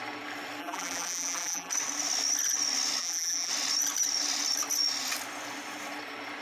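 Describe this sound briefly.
Benchtop drill press running, its twist drill bit cutting a hole through an aluminum plate. The motor hums steadily.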